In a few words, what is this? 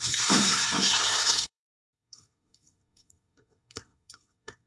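cutlery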